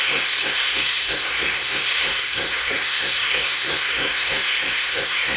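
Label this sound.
steam locomotive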